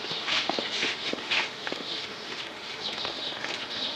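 Footsteps of a group of people walking on pavement: many irregular shoe and sandal steps overlapping.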